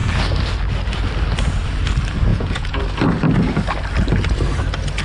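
Wind rumbling on the microphone while a hooked fish is landed. About three seconds in there is a short burst of splashing and knocking as the landing net is dipped and the fish thrashes in it.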